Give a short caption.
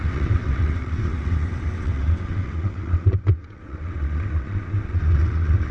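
Motorcycle engine running steadily while riding, heard from a camera mounted on the bike.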